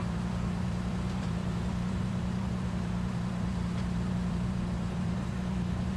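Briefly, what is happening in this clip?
Jeep Cherokee XJ engine running steadily at low revs, with no revving, as the Jeep crawls slowly over boulders.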